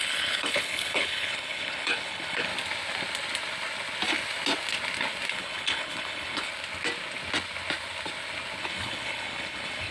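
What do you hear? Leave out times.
Pan of food sizzling over a wood fire while bitter gourd shoots are stirred in, with many sharp clicks and taps of the utensil against the metal pan.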